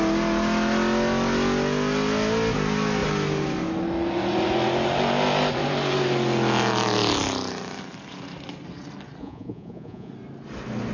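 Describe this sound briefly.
LS-swapped V8 race truck engine heard from inside its cab at speed on track, its pitch rising and falling as it accelerates and lifts through the corners.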